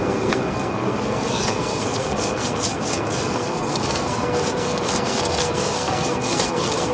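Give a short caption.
Rooftop packaged air-conditioning unit running with a steady hum and fan whoosh.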